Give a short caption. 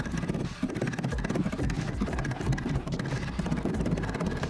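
Body file rasping across the bare steel of a 1972 Holden Torana's quarter panel in continuous strokes, file finishing.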